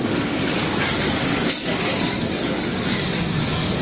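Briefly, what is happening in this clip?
Freight cars of a slow-moving CSX freight train rolling past close by: a steady rumble of steel wheels on rail.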